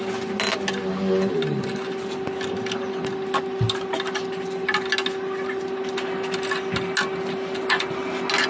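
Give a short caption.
Scattered light metallic clicks and clinks of hand tools and metal parts being handled, over a steady hum.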